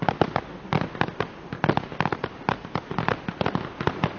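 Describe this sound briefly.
Professional fireworks display.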